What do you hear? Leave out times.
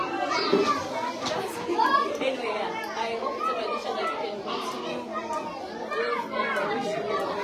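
A roomful of young children chattering and calling out over one another.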